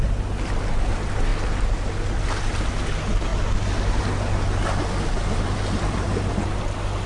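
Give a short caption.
Sailing yacht motoring through choppy water: water rushing and splashing along the hull and wind on the microphone, over a steady low drone from the boat's inboard engine.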